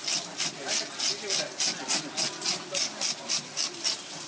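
Wooden-handled fish scaler scraping the scales off a large golden pomfret in fast, even strokes, about four a second, with a rasping, scratchy sound.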